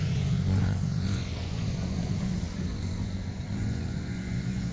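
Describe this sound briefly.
A motor engine running.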